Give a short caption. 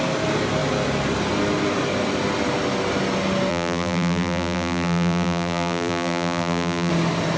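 Mitsubishi Lancer Evolution X's turbocharged 2.0-litre four-cylinder running under load on a chassis dyno.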